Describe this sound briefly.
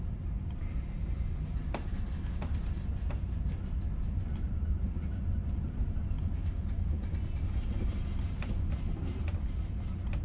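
Steady low rumble of a ship under way, its engine and hull vibration, with scattered sharp clicks and rattles.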